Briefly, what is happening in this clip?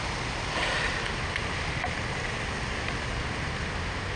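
Wind buffeting the action-camera microphone as a steady low rumble.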